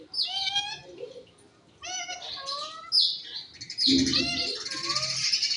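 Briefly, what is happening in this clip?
Indian ringneck parakeet giving a few short, soft chirping calls that bend up and down.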